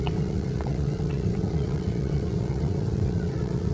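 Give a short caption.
A motor running steadily.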